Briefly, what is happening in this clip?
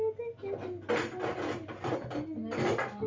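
Metal cutlery and utensils clattering and clinking in a kitchen drawer as it is rummaged through.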